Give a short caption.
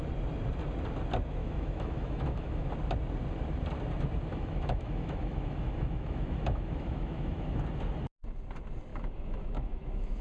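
Car cabin noise while driving slowly on a wet gravel and dirt track in heavy rain: a steady low rumble of engine and tyres, with scattered sharp ticks of rain and grit striking the body and windshield.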